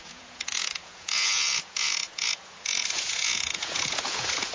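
Rasping mechanical ratchet buzz that cuts in and out several times in quick bursts during the first three seconds, then runs on more steadily.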